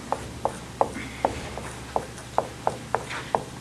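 Dry-erase marker writing on a whiteboard: about ten short, sharp strokes, irregular, two or three a second.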